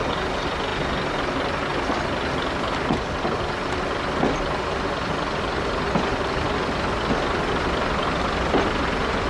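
Diesel multiple unit running slowly, heard through an open window: a steady engine drone with a handful of sharp, irregularly spaced clicks from the wheels on the track.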